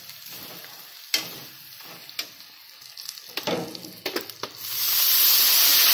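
Onion-and-spice masala frying in oil in a kadai, a steel spatula scraping and clicking against the pan as it is stirred. About four and a half seconds in, the sizzle swells into a loud, steady hiss and holds.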